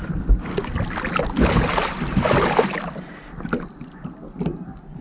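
Water splashing and sloshing around a landing net that holds a netted muskie. Busiest for the first three seconds, then settling to faint lapping with a few small knocks.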